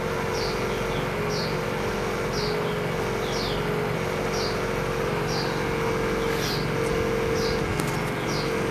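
Steady hum of an aquarium's air pump or filter, with a short, high, falling chirp repeating about once a second.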